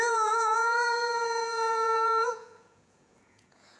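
A solo singer's voice holds one long high note, unaccompanied, with a slight lift in pitch just after the start before settling steady. It stops about two seconds in, leaving near silence.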